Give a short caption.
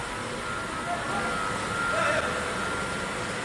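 Steady hiss and hum of powder coating booth machinery, the extraction fans and spray air.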